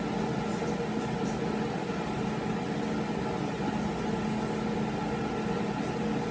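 Steady machine hum of a small room, like a fan or air-handling unit, with a few faint squeaks of a dry-erase marker writing on a whiteboard.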